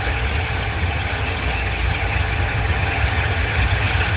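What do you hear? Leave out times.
Steady wind rushing over the camera microphone in flight under a tandem paraglider, a constant low rumble with a faint whistle.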